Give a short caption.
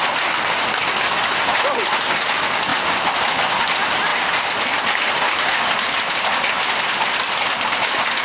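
Hail falling steadily and heavily, a dense, continuous patter of many small hits.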